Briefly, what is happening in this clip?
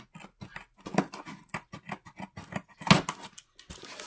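Scissors snipping and scraping through a cardboard shipping box, in irregular sharp clicks with short bursts of cardboard rustling between them.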